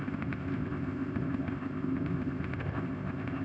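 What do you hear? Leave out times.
An unlimited hydroplane's Lycoming T55 turbine engine running at full racing speed, a loud, steady, even tone mixed with rushing wind and water spray from the hull, heard onboard right beside the exhaust.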